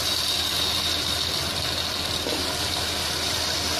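A curry sizzling in an aluminium pot, with a heap of fresh leafy greens just added on top: a steady, even hiss.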